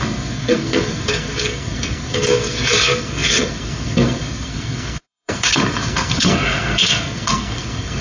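Handling noise: a run of sharp clicks and light metallic clinks, busier in the second half, with faint short tones about a second in and again around three seconds.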